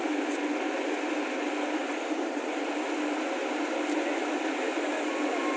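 Steady running noise of construction-site machinery, an engine-driven drone with an even hiss over it, with two faint clicks.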